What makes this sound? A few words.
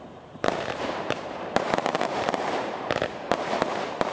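firework cake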